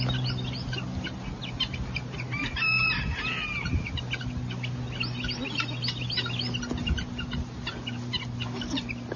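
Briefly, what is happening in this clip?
Outdoor birds chirping in quick, repeated short notes.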